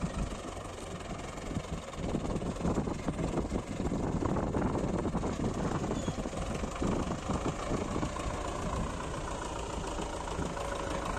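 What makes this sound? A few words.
tractor engine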